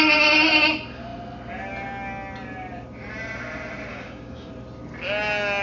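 A woman imitating a goat's bleat: a loud, wavering bleat about a second long at the start, followed by several quieter bleats.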